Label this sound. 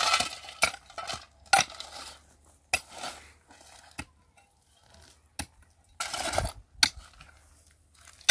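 clinking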